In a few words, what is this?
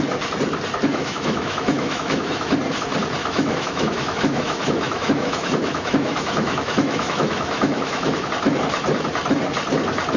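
stationary engine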